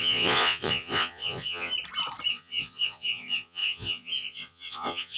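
Ducklings peeping: a steady run of short, high, same-pitched peeps, several a second, with a few sharp clicks in between, the loudest about a second in.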